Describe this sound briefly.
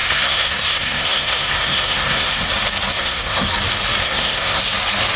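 Sliced onions and green chilli sizzling in hot oil in a kadai with a steady hiss, while ginger-garlic paste is added and stirred through with a spatula. A steady low hum runs underneath.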